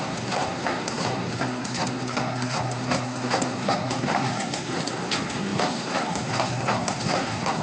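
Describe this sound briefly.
Hoofbeats of a two-year-old Quarter Horse moving on the dirt footing of an indoor arena, in a steady, even rhythm.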